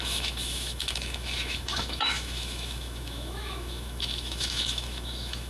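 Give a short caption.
Soft crinkling of plastic card sleeves and top loaders being handled.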